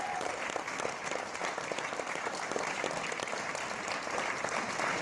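Audience applauding steadily, a dense patter of many people clapping at once.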